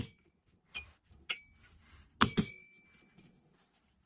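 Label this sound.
hammer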